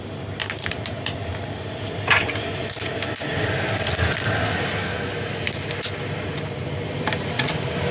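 Small parts of a Makita 6222D 9.6 V drill driver clicking and clinking as they are handled and fitted by hand during reassembly. There are a string of sharp, irregular clicks and a short scraping rustle about halfway through.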